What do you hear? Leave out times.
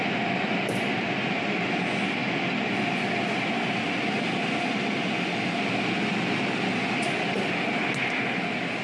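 Automatic car wash heard from inside the car: a steady rush of water spray and spinning brushes over a machinery hum.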